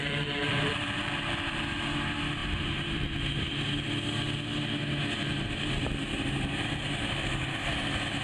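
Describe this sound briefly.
John Deere self-propelled forage harvester and the tractor beside it running steadily while chopping grass, a loud engine drone under a dense hiss of crop being cut and blown.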